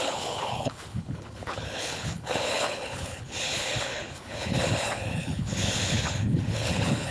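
Footsteps swishing through grass at a walking pace, a soft thud and rustle about once a second.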